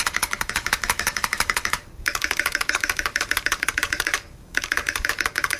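Mechanical keyboard spacebar pressed over and over in quick succession, a rapid run of clicks. At first its stabilizer is unlubricated; after a brief pause about two seconds in, the stabilizer is lubricated.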